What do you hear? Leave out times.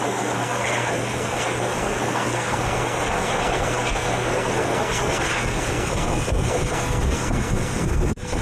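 Hose-fed pet grooming blow dryer running steadily, a constant rush of air with a faint steady tone in it, blown through a long-haired cat's fur.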